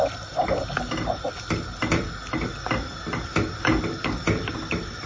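Wooden spoon stirring chunks of broccoli, potato and carrot in broth in a stone-coated nonstick pan: irregular knocks and scrapes of the spoon against the pan, about two or three a second, with a light slosh of liquid.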